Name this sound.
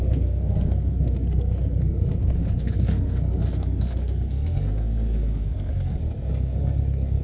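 buggy engine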